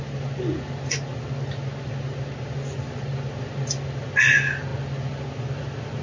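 Steady low machine hum, with a couple of faint clicks and one brief high squeaky sound about four and a half seconds in.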